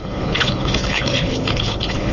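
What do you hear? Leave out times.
Compass retail packaging, a card-and-plastic blister pack, being handled in the hands.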